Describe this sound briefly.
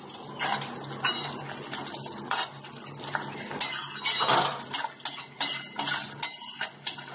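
Metal spatula stirring a thick curry in a metal kadai, scraping and clinking against the pan's sides and bottom in irregular strokes, over a steady low hum.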